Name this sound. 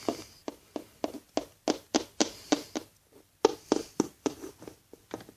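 toy figurine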